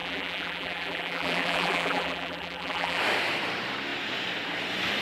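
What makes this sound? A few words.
sea waves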